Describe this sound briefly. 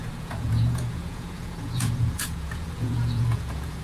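Plastic clips of an Asus X556UQ laptop's bottom case snapping into place under hand pressure: about eight sharp clicks at uneven intervals.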